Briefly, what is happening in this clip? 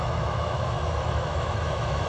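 Jet airliner's engines running as the aircraft rolls along the ground.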